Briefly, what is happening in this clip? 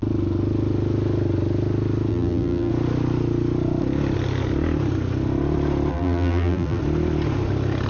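Honda 400EX quad's single-cylinder four-stroke engine, cutting in suddenly and running loud and steady at fairly constant revs.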